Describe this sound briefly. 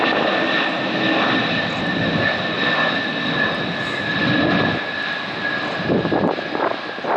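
Antonov An-225 Mriya's six Progress D-18T turbofans at takeoff power as the giant freighter climbs away: a heavy jet roar with a thin whine whose pitch sinks slowly as the aircraft moves off.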